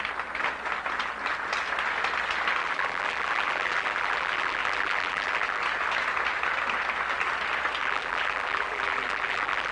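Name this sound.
audience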